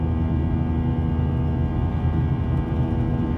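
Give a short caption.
Boeing 737-800's CFM56-7B turbofan engines heard from inside the passenger cabin in the climb after takeoff: a steady drone with a low rumble and several held tones that pulse slowly and regularly as the two engines beat against each other.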